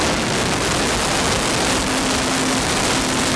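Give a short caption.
Onboard sound of an Ultimate 3D RC aerobatic plane in flight: loud wind rush over the microphone, with the motor and propeller running underneath as a hum that shifts in pitch several times as the throttle changes.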